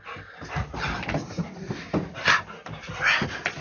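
Dogs playing together, their sounds coming in several short, irregular noisy bursts.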